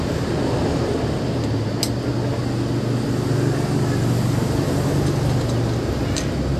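Road traffic noise: a steady low rumble of vehicle engines, with two faint clicks about two seconds and six seconds in.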